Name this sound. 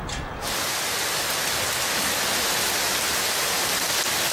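rain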